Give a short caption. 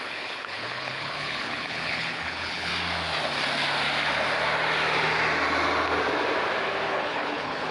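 Volvo heavy tow truck's diesel engine pulling a towed articulated New Flyer D60LF bus.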